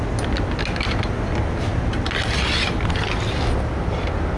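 ZipDee awning rafter and arm hardware being handled: scattered light clicks and a short scraping slide about two seconds in, as the released rafter is taken out and hung back on its hook.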